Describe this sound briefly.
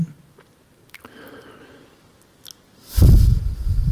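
Small mouth and breath noises close to a microphone.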